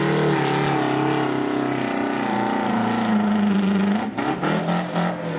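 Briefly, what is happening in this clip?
Diesel farm tractor engine working hard at full throttle, dragging a weight-transfer pulling sled that gets heavier as it goes.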